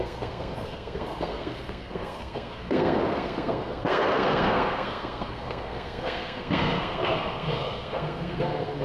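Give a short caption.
Heavy weight plates thudding onto a rubber gym floor.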